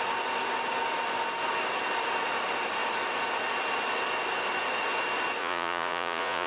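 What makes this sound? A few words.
lathe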